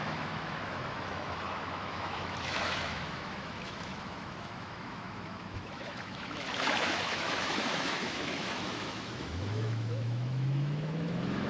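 Small waves washing on a shore, swelling and easing every few seconds. About nine seconds in, an engine's note comes in and rises in pitch.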